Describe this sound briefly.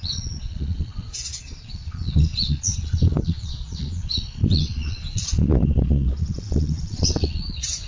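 Caged olive-backed sunbird (konin) singing sharp, high chirps and quick trilled runs of notes, in several phrases. Low thumps and rustling sound underneath.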